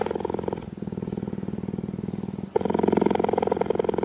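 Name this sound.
animal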